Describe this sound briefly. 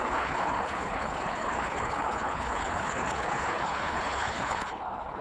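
Dense, steady highway traffic noise, the continuous hiss of tyres from cars and trucks passing beneath the overpass.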